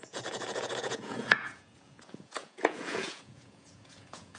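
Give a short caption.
A small hand tool scraping along a hardwood beam in quick, uneven strokes, with a few sharp knocks.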